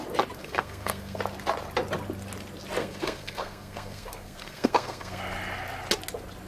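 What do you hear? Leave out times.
Footsteps and irregular scattered knocks on a wet street, over a steady low hum.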